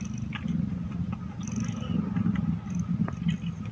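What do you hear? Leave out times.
Nursing mother cat purring steadily in a low, pulsing rumble, with faint small clicks and brief high squeaks from the suckling newborn kittens over it.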